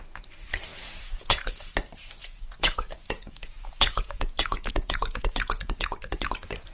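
Wet mouth sounds and tongue clicks made close to the microphone: a quick, irregular run of sharp, smacking clicks that grows denser about a second in.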